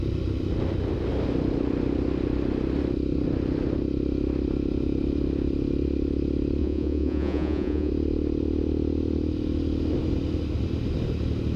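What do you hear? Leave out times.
Motorcycle engine running steadily at cruising speed, recorded from a camera mounted on the bike. A few brief knocks and rattles come from bumps on the dirt road.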